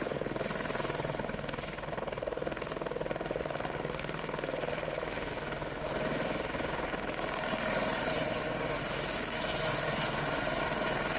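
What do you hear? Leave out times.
Eurocopter EC120B Colibri helicopter lifting off into a hover, with the steady high whine of its Turbomeca Arrius 2F turboshaft over the beat of the main rotor and the fenestron tail rotor.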